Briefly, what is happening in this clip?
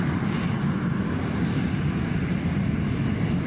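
Jet Provost T5's Armstrong Siddeley Viper turbojet running at taxi power as the aircraft rolls past: a loud, steady rumble with a faint high whine over it.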